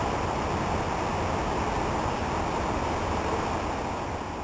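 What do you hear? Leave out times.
Shallow stream running over rocks and pebbles.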